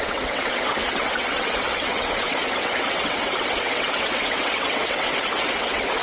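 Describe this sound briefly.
Shallow rocky stream flowing steadily over stones and around a person's legs, a continuous rushing, babbling water sound.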